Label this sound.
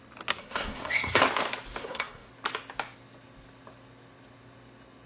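paper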